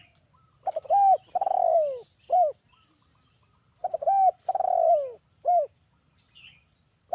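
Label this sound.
spotted dove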